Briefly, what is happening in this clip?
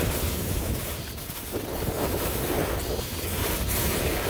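Wind buffeting the microphone while skiing downhill, with the hiss of skis scraping over packed snow that swells and fades with each turn.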